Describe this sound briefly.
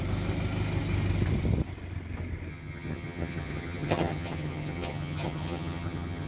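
Crane truck's engine running steadily, with a few sharp metallic knocks.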